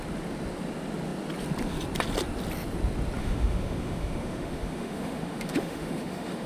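Shallow surf washing steadily around the legs, with wind on the microphone. A few short splashes, a couple about one and a half seconds in and one near the end, as a metal detector's search coil is swept through the water.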